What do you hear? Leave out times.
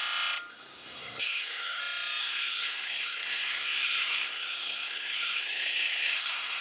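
Homemade 15-inch disc sander with a 1.5 hp electric motor and a 100-grit disc, sanding a workpiece pressed against the spinning disc: a loud, rasping hiss over a steady motor whine.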